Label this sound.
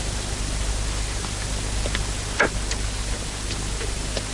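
door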